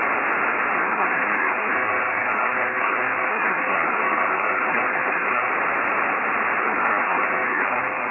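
Icom IC-9700 receiving SSB on the CAS-4A linear transponder with no station talking: a steady, thin radio hiss. Faint steady whistles from carriers sit in it; near the end a higher whistle stops and a lower one begins.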